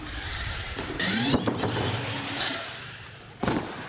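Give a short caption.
Radio-controlled monster truck driving and jumping on wooden ramps: its motor revs up in short rises, and several thuds mark landings and hits on the ramps.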